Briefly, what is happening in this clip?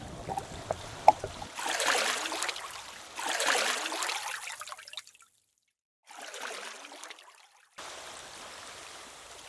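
Water splashing and trickling around a stand-up paddleboard as the paddle dips and pulls.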